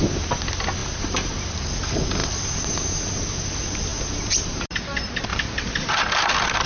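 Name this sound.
insects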